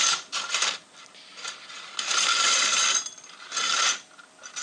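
The cable spool of a Leon Paul-style upright fencing reel being twisted and worked in its housing, giving a series of scraping, rattling mechanical bursts with a faint metallic ring. There are two short bursts at the start, a longer one of about a second in the middle and a short one near the end.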